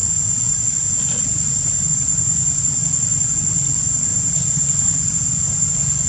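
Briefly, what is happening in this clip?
Steady, high-pitched insect chorus buzzing without a break over a low background hum.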